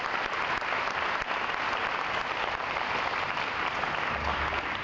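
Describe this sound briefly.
Large audience applauding, many hands clapping together.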